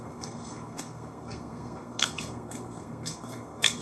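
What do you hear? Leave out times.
Close-up chewing of crispy fried chicken.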